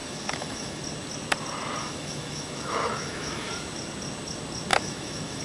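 Crickets chirping in a steady, even rhythm, broken by three sharp clicks, the loudest near the end.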